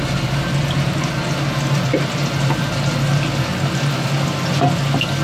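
Chicken wings deep-frying in a wok of sunflower oil: a steady sizzle of bubbling oil, with a low steady hum underneath and a few light clicks.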